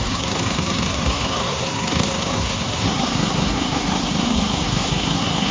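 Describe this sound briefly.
Small petrol garden tiller (rotary cultivator) engine running as it tills soil.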